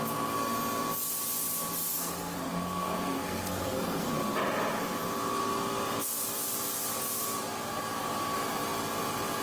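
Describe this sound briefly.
A power tool running steadily with a machine whine made of several fixed tones.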